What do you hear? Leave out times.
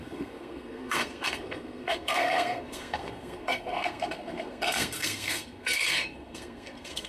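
Moluccan cockatoo working the metal latch of its stainless-steel cage door with its beak: irregular metal-on-metal clanks and rattles, some loud and sharp, coming in bunches.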